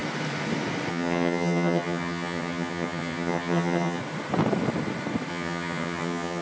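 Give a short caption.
Steady drone of a tuna purse seiner's machinery on deck.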